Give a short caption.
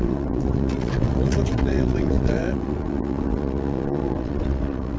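Rally car engine heard from inside the cockpit, driven hard. The revs climb and drop back several times as it goes up and down the gears, with a few sharp knocks along the way.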